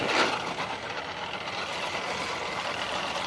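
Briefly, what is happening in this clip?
Boat engine running steadily in forward gear as the boat turns, with water and wind noise.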